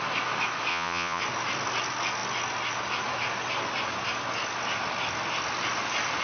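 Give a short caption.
Two stock American Flyer S-gauge steam locomotives with their original 1950s universal motors, running with freight cars on a small track loop: a steady whir of motors and gearing with wheels on the rails.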